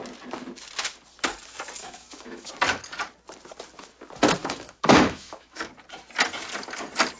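Footsteps on a hard classroom floor and a series of knocks and thunks from a door being handled, with lighter clattering between; the loudest thunk comes about five seconds in.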